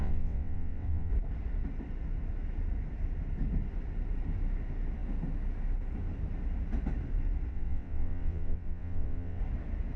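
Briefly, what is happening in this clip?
Kotoden 1080-series electric train running along the line, heard from inside its cab: a steady low rumble of wheels and running gear, with a clack now and then as the wheels pass rail joints.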